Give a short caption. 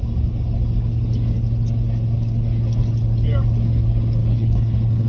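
Steady low drone of a vehicle on the move, heard from inside the cabin: engine and road noise with a constant low hum.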